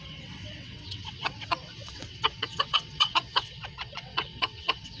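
Chickens clucking: a string of about fifteen short, sharp clucks starting about a second in, quickest and loudest around the middle and easing off near the end.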